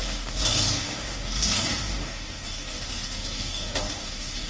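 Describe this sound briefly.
1969 Cadillac de Ville's 472 cubic-inch V8 running just after being started.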